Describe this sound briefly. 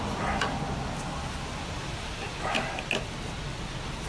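A handful of sharp, scattered clicks of a screwdriver working the mounting bolt of a new ignition coil on a Tecumseh lawnmower engine, metal tool on bolt and coil bracket.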